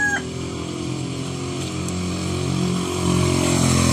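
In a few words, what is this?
rooster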